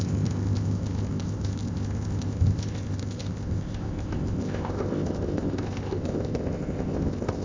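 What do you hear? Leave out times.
Water from a cast-iron street drinking fountain running in a steady thin jet, splashing onto the stone drain and into a plastic bucket as it fills.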